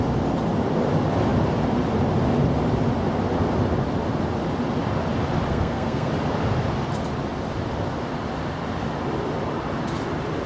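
Steady low rumbling outdoor background noise, with two faint clicks in the second half.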